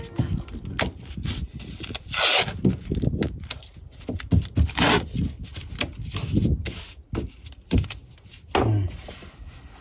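Blue painter's tape pulled off the roll, torn and rubbed down onto fiberglass, in a run of irregular ripping and rubbing strokes, with a sharper knock near the end.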